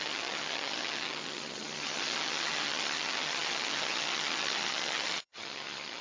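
Waterfall pouring over rocks: a steady, loud rush of water. It breaks off for a moment about five and a half seconds in and comes back a little quieter.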